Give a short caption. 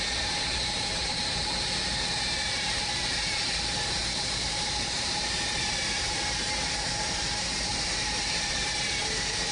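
A steady, high-pitched buzzing, rattling drone.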